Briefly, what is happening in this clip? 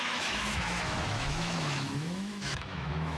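Ford Fiesta rally car's turbocharged four-cylinder engine revving up and down in quick, repeated swings while the car drifts, over the rough hiss of tyres skidding and squealing on tarmac.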